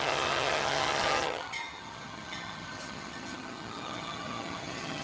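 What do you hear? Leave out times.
Diesel locomotive's multi-chime air horn sounding four blasts, the third short, in the pattern of a grade-crossing warning. After the last blast.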